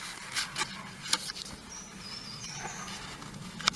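Sheet of paper being folded and creased by hand on a table, with a few light crackles and scrapes, here the corner folds of a paper hat. A faint high wavering tone sounds for about a second, midway through.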